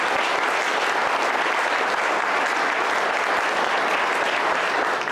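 Audience applauding a speaker's introduction: a steady round of clapping that begins to die down near the end.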